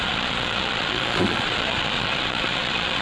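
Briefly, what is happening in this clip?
Electric stand fan running with a steady whir.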